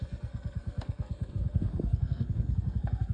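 Royal Enfield single-cylinder motorcycle engine running on a rough gravel track, with an even, rapid exhaust beat that gets louder about halfway through.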